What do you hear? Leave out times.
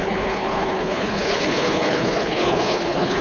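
Formula Renault single-seater race cars' engines passing at speed, several at once, their pitches rising and falling as they rev and shift through the corners.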